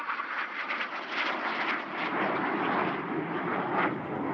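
BAE Hawk jet trainer passing low: a rushing jet-engine noise with a crackling edge, which shifts from a higher hiss to a deeper rumble as it goes by, then cuts off suddenly.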